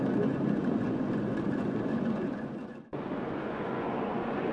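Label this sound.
jet engine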